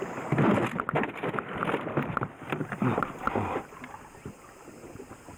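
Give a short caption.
A small boat on the water.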